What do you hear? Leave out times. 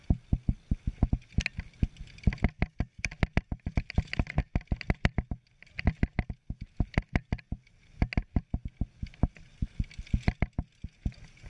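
Mountain bike rattling and clattering as it rides fast down a rough dirt trail, a dense run of knocks from bumps jolting the bike and camera mount, easing off briefly a few times.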